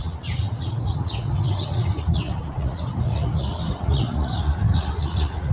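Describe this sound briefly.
Songbirds chirping and singing, a steady stream of short, quick, high chirps, over a faint low rumble.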